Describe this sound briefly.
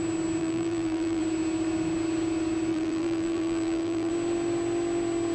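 Quadcopter's electric motors and propellers humming steadily, heard close from the onboard camera, with a constant thin high whine above; the pitch shifts slightly a couple of times as the throttle changes.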